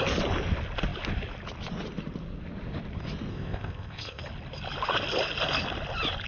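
A hooked bass splashing and thrashing at the water's surface beside a kayak, in irregular bursts, with a louder spell of splashing a little past halfway.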